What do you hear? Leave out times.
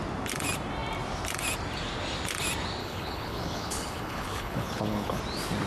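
Camera shutter clicks, about a dozen single sharp clicks at irregular intervals, over faint high peeping from eastern spot-billed duck ducklings.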